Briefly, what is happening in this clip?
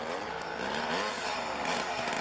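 Two-stroke chainsaw running at a tree limb, its engine pitch rising and falling as it revs and cuts.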